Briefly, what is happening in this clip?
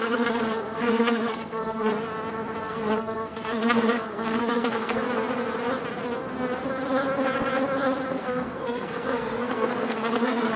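Flies buzzing in flight: a continuous, droning wing buzz with a low pitch that gently wavers up and down.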